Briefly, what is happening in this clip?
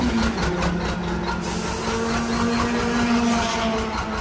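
800-horsepower diesel engine of a Formula Truck race truck idling, with an even, rapid pulse.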